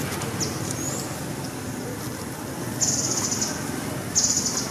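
Insect buzzing in two short high-pitched trills, each about half a second long, about three and four and a half seconds in, over a low steady outdoor background; a faint high chirp about a second in.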